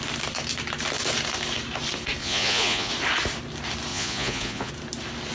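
Crinkling and rustling of packaging as a diamond painting canvas is unwrapped, with a few sharper crackles about one and a half and three seconds in.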